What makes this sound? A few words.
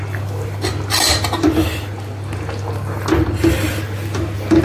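ladle and pot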